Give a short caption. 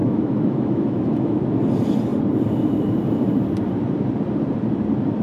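Steady road and engine noise heard from inside a moving car at highway speed.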